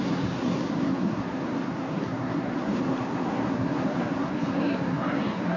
Chelsea, New York, NY, USA - Highline Walk
The High Line is a 1-mile (1.6 km) New York City linear park built on a 1.45-mile (2.33 km)section of the former elevated New York Central Railroad spur called the West Side Line, which runs along the lower west side of Manhattan; it has been redesigned and planted as an aerial greenway. The High Line Park currently runs from Gansevoort Street, three blocks below West 14th Street, in the Meatpacking District, up to 30th Street, through the neighborhood of Chelsea to the West Side Yard, near the Javits Convention Center.
I walked the extent of the Highline at different times of day, from South to North, recording the natural, human, and mechanical sounds that characterize this unique place.